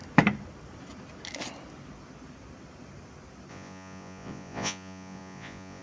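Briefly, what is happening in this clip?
Hands handling small objects: a few sharp clicks and knocks.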